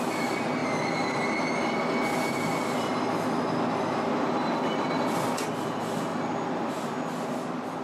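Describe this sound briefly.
Iyo Railway 700 series electric train running along the track, heard from inside behind the driver's cab: a steady motor hum and wheel rumble.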